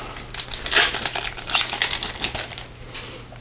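Foil wrapper of a Japanese Pokémon card booster pack crinkling and tearing as it is ripped open, a quick run of crackles that stops about two and a half seconds in.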